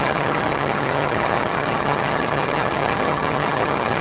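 Cummins inline-six turbo-diesel idling steadily at operating temperature, heard over the open engine bay as the oil cap is taken off for a blow-by check. The check shows minimal to no blow-by, the sign of healthy rings.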